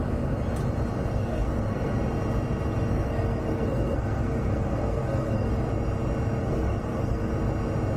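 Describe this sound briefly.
Cabin noise of a Fokker 100 taxiing, its rear-mounted Rolls-Royce Tay turbofans running at low thrust as a steady hum with a few held tones over a deep rumble.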